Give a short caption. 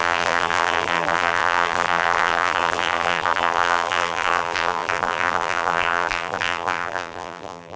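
Congregation applauding.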